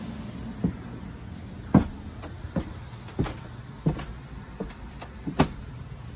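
Footsteps on a floor: about ten irregular thuds and knocks, roughly one to two a second, the loudest about two seconds in and just before the end.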